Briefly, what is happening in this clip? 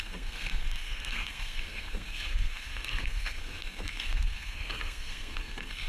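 Racing rowing eight under way, heard from the cox's seat: water rushing past the hull, with sharp clunks of oars in the gates.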